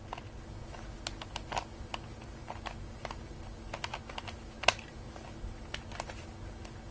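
Plastic Rubik's cube being turned quickly by hand: irregular clicking and clacking as the layers snap round, several turns a second, with one sharper click about four and a half seconds in.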